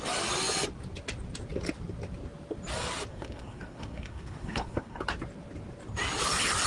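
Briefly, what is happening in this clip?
Cordless Ryobi drill/driver whirring in four short bursts.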